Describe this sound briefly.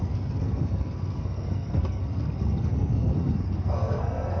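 A 2006 Nissan Xterra running, heard from underneath at the rear axle: a steady low engine and exhaust drone with road noise.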